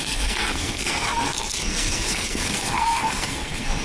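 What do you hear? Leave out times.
Footsteps crunching through dry stubble grass.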